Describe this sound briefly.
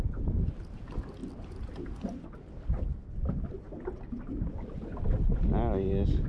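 Wind buffeting the microphone in a steady low rumble while a Piscifun Chaos XS baitcasting reel is cranked against a hooked catfish.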